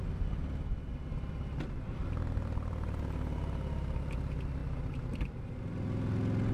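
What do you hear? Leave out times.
Harley-Davidson Sport Glide's Milwaukee-Eight 107 V-twin engine running under way, its note rising and falling with the throttle.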